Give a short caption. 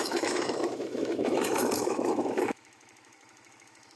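Small motorcycle engine running while being ridden on a dirt track.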